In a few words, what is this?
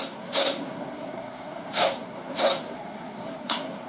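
aerosol spray can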